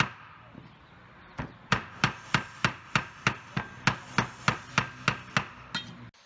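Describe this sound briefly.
Chinese cleaver chopping on a wooden chopping board.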